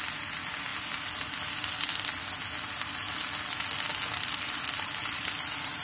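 Kailan (Chinese broccoli) stir-frying in oil in a pan over high heat, a steady sizzle with small crackles.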